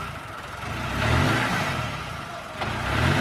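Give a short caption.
Land Rover Discovery's engine revving in three swells, each rising in pitch and dropping back, as the 4x4 pulls through deep mud.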